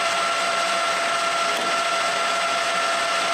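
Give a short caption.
Colchester 1800 manual lathe running with its chuck spinning.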